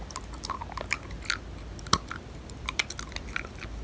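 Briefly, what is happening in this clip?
A corgi gnawing and chewing on a chew treat held between its paws: a stream of faint, irregular crunches and clicks.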